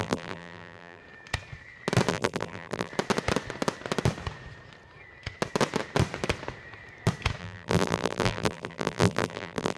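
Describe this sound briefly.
Aerial fireworks display: dense volleys of shell bursts and sharp crackling reports.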